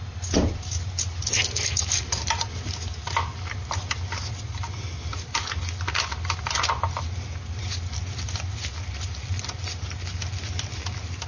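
Light clicks and clinks of a small socket and bolts being handled and fitted by hand, scattered and irregular, over a steady low hum.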